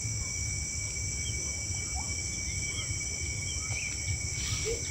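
Evening insect chorus: a steady high-pitched trilling of crickets that never lets up, with a few short bird chirps and whistles scattered over it.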